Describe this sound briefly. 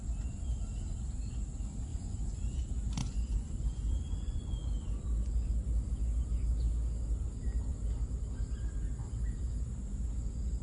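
Outdoor rural ambience: a steady low rumble under a constant thin high tone.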